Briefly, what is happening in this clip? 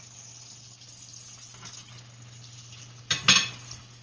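Dough turnovers frying in hot oil in a cast-iron skillet, a steady sizzle with a couple of sharp clicks.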